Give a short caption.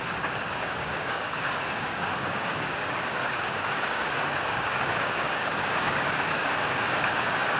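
Steady rain of a summer thunderstorm, slowly growing a little louder.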